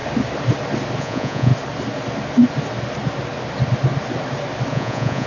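Kneaded eraser rubbed lightly back and forth over drawing paper to lift a rough pencil sketch: a quick run of soft, high-pitched swishes, about four a second, with a brief pause midway.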